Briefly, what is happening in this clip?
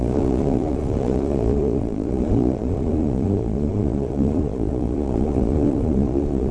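Steady drone of a De Havilland DHC-8-311 (Dash 8-300) with its Pratt & Whitney PW123 turboprops running, heard inside the passenger cabin: an even rumble with several held humming propeller tones that do not rise or fall.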